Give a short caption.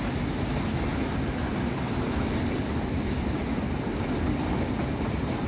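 A long train of empty grain hopper cars rolling past at speed: a steady, loud rumble of steel wheels on the rails.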